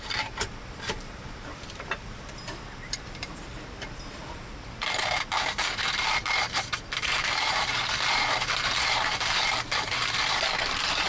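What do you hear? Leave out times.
Hand coffee grinder: a few small clicks and rattles as the beans are handled.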